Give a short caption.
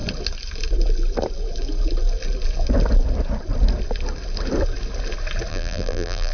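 Water sloshing and gurgling around a camera held underwater, heard muffled with a steady low rumble and scattered small splashes, as a freediver swims and dives.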